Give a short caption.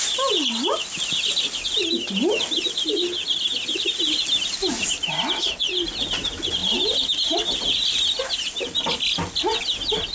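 A brood of Wyandotte bantam chicks peeping without pause, many high chirps overlapping, with scattered lower clucking calls. Brief rustles of straw and soil come and go among them.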